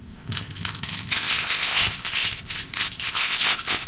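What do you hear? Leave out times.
Crinkling and tearing of small toy-packaging wrappers as they are picked open by hand.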